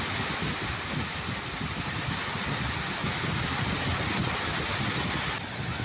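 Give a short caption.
Heavy typhoon rain and strong gusting wind, with the gusts buffeting the microphone as a low rumble that is stronger in the first part.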